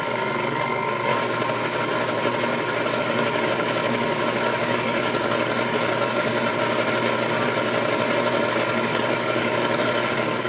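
KitchenAid Classic stand mixer running steadily, its beater mixing buttermilk into the creamed shortening, sugar and eggs. The motor stops near the end.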